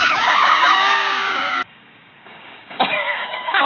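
A group of young men yelling and laughing together, cut off suddenly just under two seconds in. After a quieter moment, voices call out again near the end.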